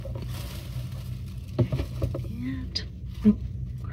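Soft rustling and a few light taps of handbag packaging being handled: a fabric dust bag, tissue paper and a cardboard box.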